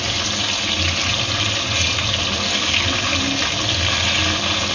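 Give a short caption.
Hilsa fish steaks sizzling in hot mustard oil in a wok, a steady crackling hiss, with a few light taps of the spatula as the pieces are turned.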